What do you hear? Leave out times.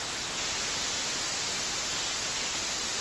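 Loud, steady static hiss, brightest in the upper range and unchanging throughout, masking any other sound.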